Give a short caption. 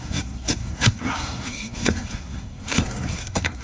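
Flat-bladed hoof knife paring slices off a donkey's hoof sole.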